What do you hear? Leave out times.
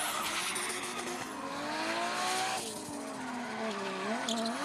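Drift cars' engines revving hard, the pitch swooping up and down over and over as the tyres skid and squeal.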